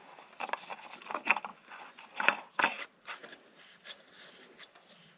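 Fram PH3593A oil filter being spun on by hand: a string of short, uneven rubbing and scraping strokes as the hand slips around the canister, threading it onto its mount.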